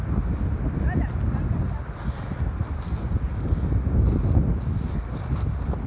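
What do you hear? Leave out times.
Wind buffeting the camera microphone, a steady low rumble that swells and eases in gusts.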